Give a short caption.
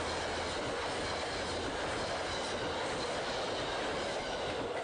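Metro-North passenger train's coaches passing close by, a loud rumble with a run of wheel clicks over the rail joints.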